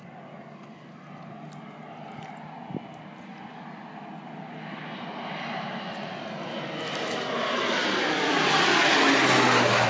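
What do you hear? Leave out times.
Air Tractor agricultural crop-dusting plane making a low flyover.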